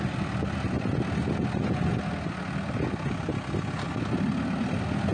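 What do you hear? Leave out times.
Caterpillar 428E backhoe loader's diesel engine running steadily at low revs.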